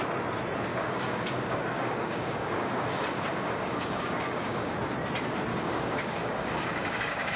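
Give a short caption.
Steel dive-coaster trains running on the track.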